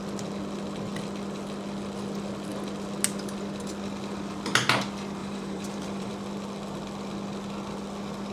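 Scissors trimming a thin metal phone shield can: a few light metallic clicks and one short, sharp clatter about four and a half seconds in, over a steady low hum.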